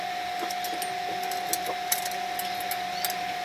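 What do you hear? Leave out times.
Scattered light metallic clinks and clicks of steel sit-up bench parts, bolts and tools being handled during assembly.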